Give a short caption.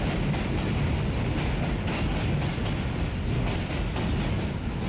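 NYC Subway train running across the Williamsburg Bridge: a loud, steady rumble of wheels on rails, with rapid clicks over the rail joints.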